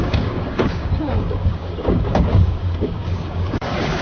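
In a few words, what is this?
boat engine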